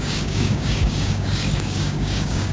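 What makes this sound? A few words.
whiteboard eraser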